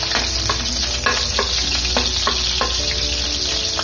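Sliced onion sizzling in hot cooking oil in a wok-style pan, with a spatula scraping and knocking against the pan about three times a second as it is stirred.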